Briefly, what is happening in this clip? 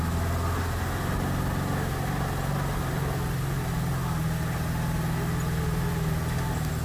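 A Suzuki jeep's engine running, heard from inside the cab as it drives.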